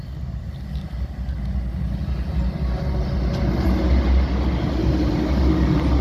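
Freight train's diesel-electric locomotives approaching and passing close by, a heavy low engine rumble that grows louder over the first few seconds and stays loud as the locomotives go past.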